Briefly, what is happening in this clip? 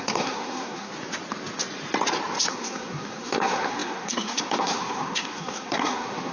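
Tennis rally: rackets striking the ball back and forth.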